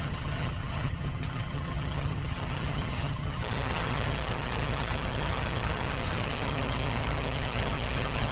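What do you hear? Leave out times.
Volvo truck tractor's diesel engine running steadily.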